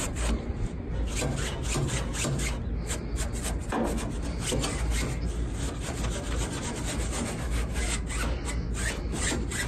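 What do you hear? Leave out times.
Small hand-held bristle brush scrubbing caked dirt and lint off the fins of an air-conditioner outdoor condenser coil in many short, quick strokes.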